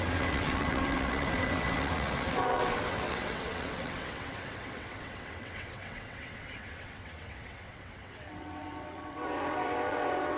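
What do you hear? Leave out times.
Amtrak GE diesel locomotive's air horn: a short toot.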